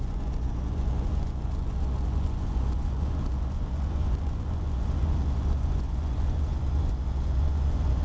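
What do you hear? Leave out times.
Vehicle engine and road noise heard from inside the cab while driving at highway speed, steady and loud.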